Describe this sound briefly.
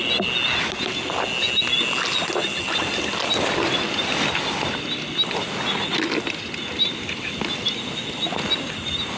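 Night insects trilling steadily, with a high pulsing chirr under it.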